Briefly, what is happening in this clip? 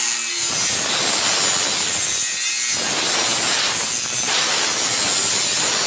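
Handheld angle grinder with an abrasive disc grinding the edge of a leaf-spring steel spear blade, easing off briefly a few times.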